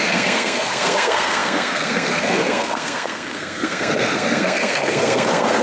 Cadzand, Nederlands - The sea
On the large Cadzand beach, quiet sound of the sea during the low tide.